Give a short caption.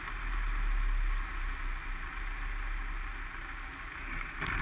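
Light single-engine aircraft's engine and propeller running steadily as heard inside the cockpit, at low power on the approach.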